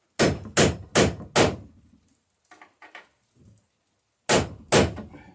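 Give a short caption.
Hammer driving ring nails home through a wooden plank into a plywood boat bottom: four quick sharp blows.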